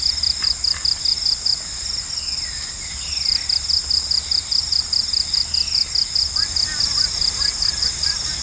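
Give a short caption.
Evening insect chorus, crickets and similar insects, with a steady high shrilling and repeated bursts of rapid pulsed chirps.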